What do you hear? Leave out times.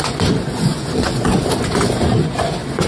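Cardboard box and plastic wrapping being handled: irregular knocks, scrapes and crinkling as a plastic-wrapped bike seat is pulled out of the box.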